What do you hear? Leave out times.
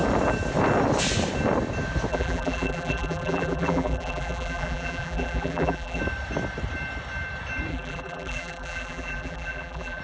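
Freight train rolling past a grade crossing: the last railcars and the rear diesel locomotives of a BNSF pipe train rumble by, with heavy wind noise on the microphone and a steady high ringing tone.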